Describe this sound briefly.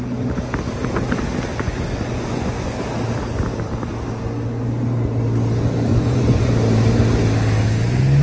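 Ford Ranger Raptor's 3.0-litre twin-turbo V6 petrol engine pulling steadily while driving on sand.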